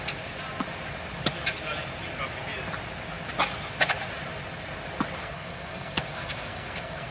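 A tennis ball being struck by rackets and bouncing on a hard court in a rally: sharp single pops about every second or two, a quick pair a little after the middle. Under them runs a steady background hum.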